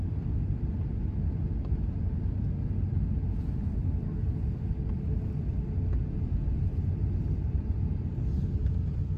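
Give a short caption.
Steady low rumble of an airliner cabin on the ground, the jet engines at idle and the cabin air system running, with a faint steady hum.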